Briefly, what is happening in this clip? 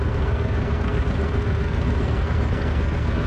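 Vintage John Deere two-cylinder tractors running at slow parade speed as they pass close by, a steady low engine rumble.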